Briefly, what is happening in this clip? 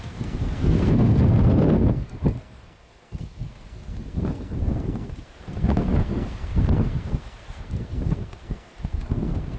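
Wind buffeting the microphone.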